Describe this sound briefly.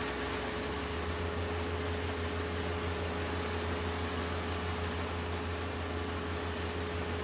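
Kubota DR472 combine harvester's 72-horsepower diesel engine running steadily, with a steady whine over the low drone.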